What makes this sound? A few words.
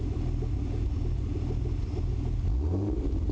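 car exhaust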